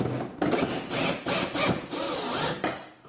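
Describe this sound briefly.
Cordless drill pre-drilling screw holes through a small switch panel into the side of a boat, running in repeated bursts.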